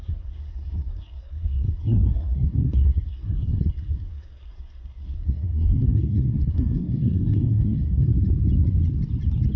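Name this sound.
lion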